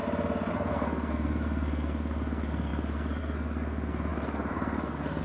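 A small motorboat's engine running steadily as the boat moves along, with a low hum and an even, fast beat.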